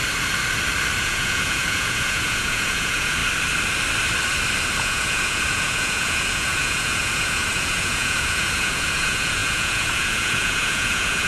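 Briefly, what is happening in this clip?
Waterfall: a steady hiss of falling water.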